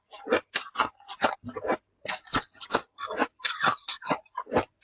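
Close-miked crunching and chewing of a mouthful of granular buckwheat ice, a rapid, irregular run of crisp crunches, several a second.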